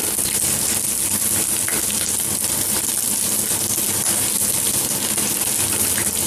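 Large onion pieces sizzling in hot mustard oil in a non-stick kadhai, a steady high hiss with small crackles, while a wooden spatula stirs them.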